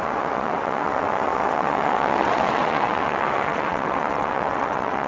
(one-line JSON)
{"title": "Ленинский пр-т., Москва, Россия - Near Leninsky Prospekt", "date": "2020-01-27 21:15:00", "description": "Near Leninsky Prospekt. I recorded what was happening around me. Mostly you can hear the sound of passing cars. The evening of January 27, 2020. The sound was recorded on a voice recorder.", "latitude": "55.71", "longitude": "37.58", "altitude": "155", "timezone": "Europe/Moscow"}